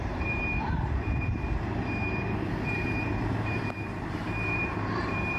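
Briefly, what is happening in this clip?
Semi-trailer truck reversing: its back-up alarm beeps at one high pitch, repeating evenly, over the low running of the diesel engine.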